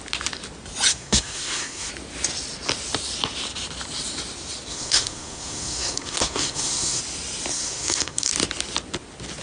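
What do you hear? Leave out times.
Paper and card being handled while packing an order: rustling, creasing and sliding of sheets.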